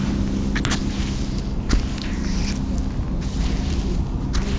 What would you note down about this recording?
spring, woodpecker, airplane ...